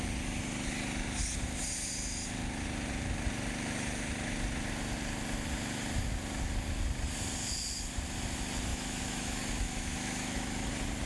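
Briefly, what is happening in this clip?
Small petrol engine of a portable fire pump running steadily under load, pumping water through a yellow inch-and-a-half fire hose.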